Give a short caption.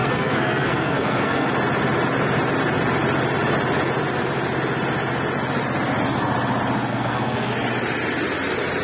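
An engine driving a belt-driven three-phase synchronous generator.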